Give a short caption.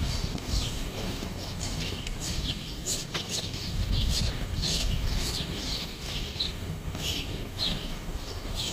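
Small birds chirping.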